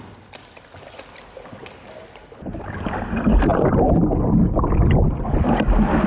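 A kayak capsizing in a pool and being rolled back with the hips: faint lapping and small clicks at first, then from about two and a half seconds in loud splashing and churning water with a low rumble, heard through a camera mounted on the kayak that dips partly under the water.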